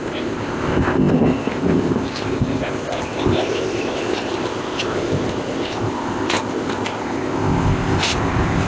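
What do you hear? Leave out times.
Street ambience with passing traffic and a few voices.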